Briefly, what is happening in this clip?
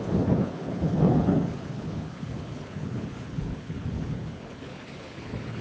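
Steady rain.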